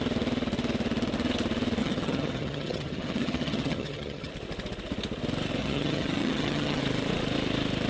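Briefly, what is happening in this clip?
Off-road dirt bike engine under load on a rough trail climb, the revs rising and falling with the throttle.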